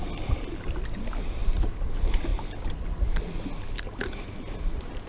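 Small waves lapping against an aluminium boat's hull, with wind rumbling on the microphone. A few light clicks and knocks come from handling the fish and tackle.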